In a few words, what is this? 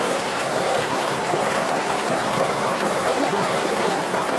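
running water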